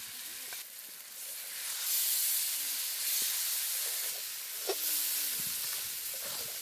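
Curry base of potatoes and onions sizzling and hissing in a hot metal wok as liquid masala is poured in and stirred. The sizzle swells about two seconds in, and there is a single sharp clink of the metal spatula on the wok about five seconds in.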